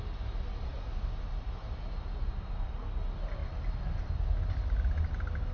Berlin, Gleisdreieck, Westpark
Gleisdreieck Berlin, the area is under massive reorganisation, from an industrial wasteland to a recreation area.
saturday ambience, recording the air (and testing new mics)
Berlin, Germany, November 2011